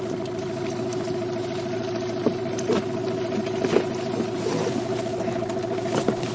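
Outboard motor idling with a steady, even hum, with a few light clicks over it.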